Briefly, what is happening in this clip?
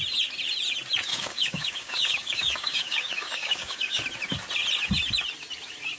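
Chickens: continuous rapid, high-pitched peeping and chirping.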